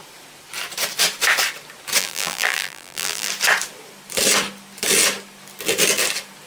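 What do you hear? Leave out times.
Kitchen knife slicing a leek into half-slices on a wooden cutting board: several runs of quick cuts, the blade tapping the board with each stroke, with short pauses between the runs.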